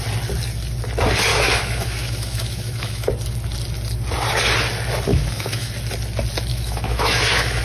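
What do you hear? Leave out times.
Hands squeezing and kneading a thick wet paste of Ajax cleaning powder.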